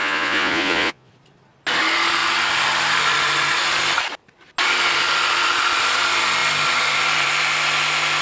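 DeWalt corded jigsaw cutting a curve through 3/4-inch plywood. It runs steadily in three spells, stopping briefly a little under a second in and again about four seconds in.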